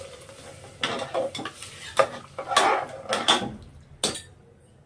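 Metal slotted spoon stirring a watery dal mixture in a pressure cooker, clanking and scraping against the pot several times, then one last knock near the end.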